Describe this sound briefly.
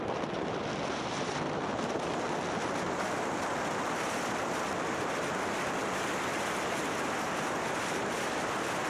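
Steady rush of wind over the microphone of a camera riding on a moving motorcycle, with the bike's running and road noise underneath.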